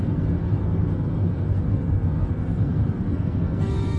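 Steady low rumble of a vehicle in motion, with no other events standing out.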